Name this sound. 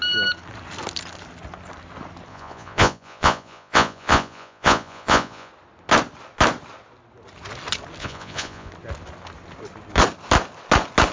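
pistol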